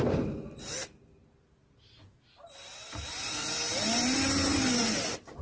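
A Titan cordless drill driving a screw into the hive's wooden frame: the motor whines up, holds for about two seconds, then winds down. Before it, about a third of half a second in, there is a loud knock and clatter of wood being handled.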